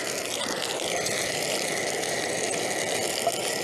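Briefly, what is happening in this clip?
Sliced green peppers and onions sizzling in a frying pan on a propane camp stove, with light clicks from a wooden spatula stirring them.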